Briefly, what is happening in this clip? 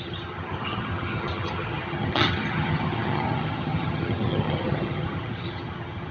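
Three short, sharp knocks over a steady low hum.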